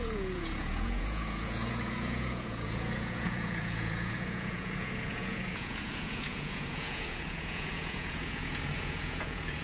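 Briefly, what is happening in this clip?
Heavy diesel engines running steadily.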